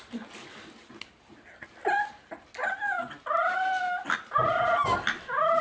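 English bulldog puppy howling: after a quiet start, about five short, high, wavering howls, growing longer and louder toward the end.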